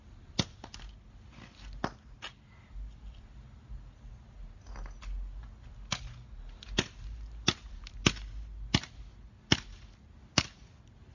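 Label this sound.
hammer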